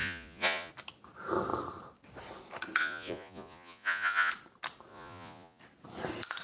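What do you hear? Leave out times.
Metal teaspoon stirring briskly in a small ceramic espresso cup, clinking rapidly against the sides with a bright ringing, in three spells.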